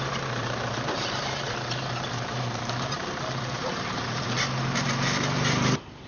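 Car engine running steadily with road noise, its hum rising in pitch near the end, then cut off suddenly about five and a half seconds in.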